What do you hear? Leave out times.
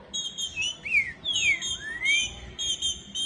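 Female green-winged saltator (trinca-ferro, Saltator similis) calling.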